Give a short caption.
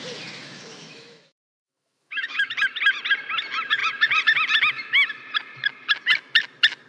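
Birds chirping now and then over outdoor background noise. After a sudden cut to a moment of silence, a long run of rapid, evenly repeated high-pitched calls follows.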